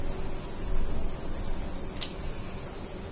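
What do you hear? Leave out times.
Crickets chirping steadily in a fast, even pulse, with a few sharp clinks from a metal ladle knocking a stainless steel cooking pot while mushrooms are stirred in broth.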